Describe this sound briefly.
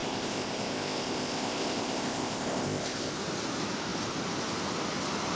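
Ocean surf breaking and washing onto a cobble beach, a steady rushing.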